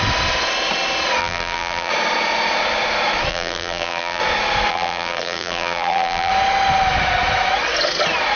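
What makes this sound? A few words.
cordless drill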